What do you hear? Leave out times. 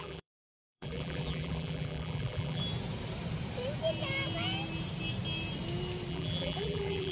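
A vehicle engine idling steadily while a child gives high, falling squeals; after a cut, a train running through a railway level crossing with a loud, continuous rumble.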